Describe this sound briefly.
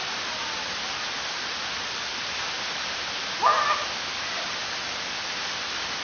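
Huai Tueng Thao waterfall, a thin cascade falling down a rock face, making a steady rushing hiss.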